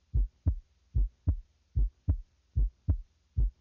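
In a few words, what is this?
heartbeat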